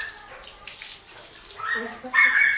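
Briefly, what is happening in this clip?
Water poured from a plastic mug splashing over a dog's coat during a bath, with short high-pitched vocal sounds over it.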